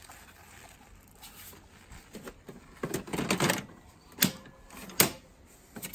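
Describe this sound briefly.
EGO 56V batteries being slid into the battery bays of an EGO SNT 2100 snow blower: plastic scraping and rustling.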